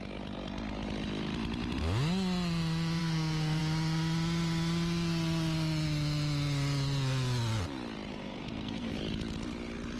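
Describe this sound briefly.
Gas chainsaw cutting into an oak trunk.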